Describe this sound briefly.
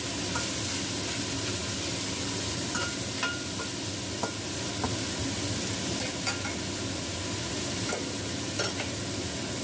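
Chicken pieces sizzling in oil in a stainless steel wok, with a spatula stirring and lightly tapping against the pan.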